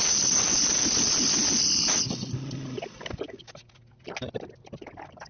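Carbide-insert tool cutting a spinning aluminium workpiece on a lathe: a loud, high-pitched cutting noise for about two seconds that stops abruptly as the cut ends and the spindle winds down. Then come scattered light clicks and knocks as the part is handled.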